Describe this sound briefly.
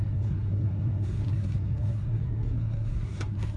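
Ford 7840 tractor's diesel engine running steadily, heard from inside the cab while it drives slowly.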